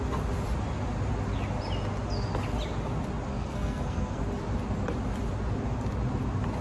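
Steady outdoor background noise with a low rumble, a few faint bird chirps one and a half to two and a half seconds in, and a single sharp click about five seconds in.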